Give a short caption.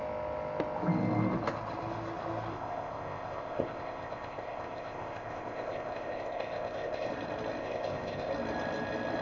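GenScript AmMag SA magnetic-bead purification instrument running.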